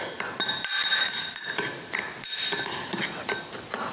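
Metal spoon clinking and scraping against a ceramic bowl while stirring a dry spice mix: quick irregular taps, about three or four a second, each with a short ring.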